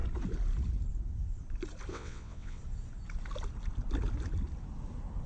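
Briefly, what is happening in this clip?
A hooked trout splashing and thrashing at the water's surface while being played on a fly rod, with scattered clicks and taps over a heavy low rumble.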